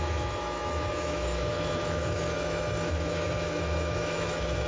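Siemens SINAMICS drive modules running on a test bench: a steady hum and fan noise with a constant high-pitched whine over it.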